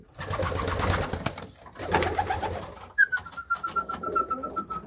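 Racing pigeons in a wooden loft: two short bursts of rustling and flapping in the first half, then a thin, high, steady squeak held for about two seconds that drops slightly at its start.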